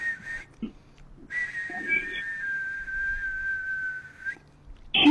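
A person whistling: short whistled notes, then one long steady note held for about three seconds, sinking slightly in pitch before it stops. A brief loud burst of sound comes near the end.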